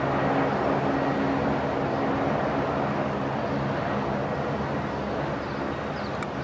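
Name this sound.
fountain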